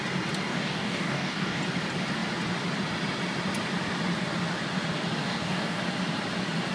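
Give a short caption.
Steady rush of flight-deck noise in a Boeing 747-400 on final approach in landing configuration (gear down, flaps 30): airflow and air-conditioning noise, heaviest in the low range, with no change.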